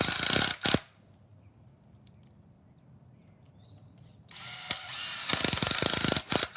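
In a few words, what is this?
cordless drill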